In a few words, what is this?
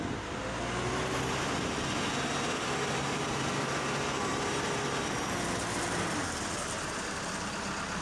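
telehandler engine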